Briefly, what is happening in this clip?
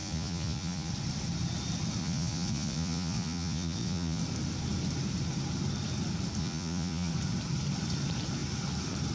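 Steady low rumble of outdoor background noise.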